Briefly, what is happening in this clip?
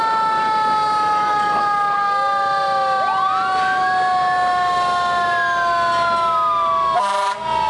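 Several fire truck sirens sounding together as the trucks pass.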